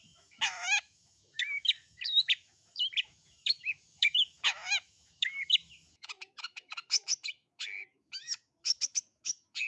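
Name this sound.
shrike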